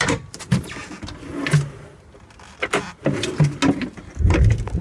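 Boat storage-hatch lids and their metal flush-pull latches being handled, opened and shut: a series of sharp clicks and knocks, with a low rumble near the end.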